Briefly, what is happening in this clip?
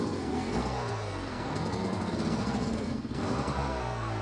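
Dirt bike engine revving up and down repeatedly in short throttle bursts.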